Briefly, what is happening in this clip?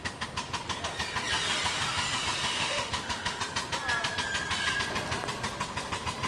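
Shay geared steam locomotive working toward the listener, its exhaust beating in rapid, even chuffs that grow louder as it nears.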